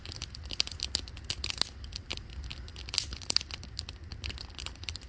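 Wood campfire crackling, with many irregular sharp snaps over a low steady rumble. A foil freeze-dried meal pouch crinkles as it is handled.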